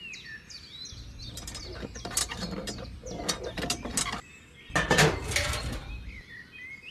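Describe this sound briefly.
Small birds chirping in the background while hands handle small plastic diorama parts: a run of clicks, knocks and scrapes.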